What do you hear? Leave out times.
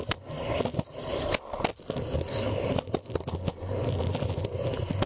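Skateboard wheels rolling over pavement, heard from a camera mounted under the deck.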